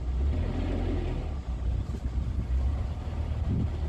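Low, steady rumble of a narrowboat's diesel engine running.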